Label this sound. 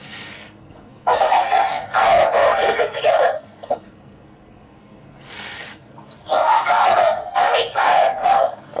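talking doll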